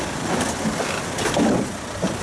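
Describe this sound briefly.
Open safari vehicle driving. The engine runs and the body rattles.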